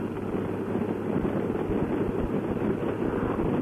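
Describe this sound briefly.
Honda motorcycle cruising at steady road speed: wind rushing over the helmet microphone and the engine running evenly underneath.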